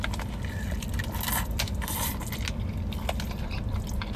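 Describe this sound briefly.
Close-up wet eating sounds: bites into a sauce-drenched burger and messy chewing, with short sharp smacks scattered through, over a steady low hum.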